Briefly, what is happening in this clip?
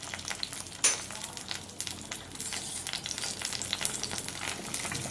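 Two eggs frying in hot oil in a steel karahi, sizzling and crackling steadily, with a few sharp pops of spitting oil.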